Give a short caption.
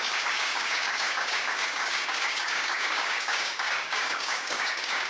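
Audience applause: a few scattered claps.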